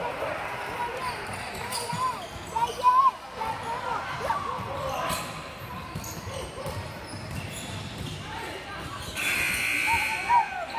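Basketball being dribbled on a hardwood gym floor, with sneakers squeaking as players move, echoing in a large gym.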